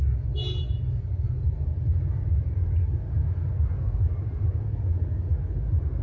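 Steady low rumble, with one short high-pitched squeak about half a second in.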